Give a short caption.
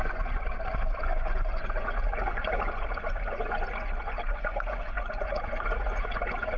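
Rushing, bubbling water heard underwater as a swimmer strokes and kicks through the pool, with a steady low hum underneath.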